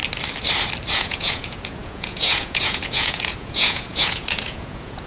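An aerosol can of clear gloss being shaken, its mixing ball rattling inside at about three rattles a second before the shaking stops near the end.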